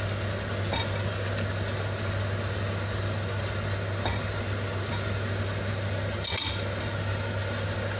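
Spatula stirring and scraping chicken and mixed vegetables as they stir-fry in a ceramic-coated wok, with one sharp tap on the pan about six and a half seconds in, over a steady low hum.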